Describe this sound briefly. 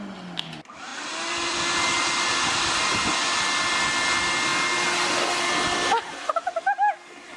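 Small wet/dry shop vacuum motor running with a steady whine.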